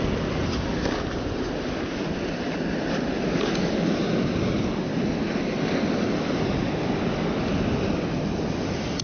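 Wind buffeting the microphone over the steady wash of ocean surf against the rocks, with a single sharp click near the end.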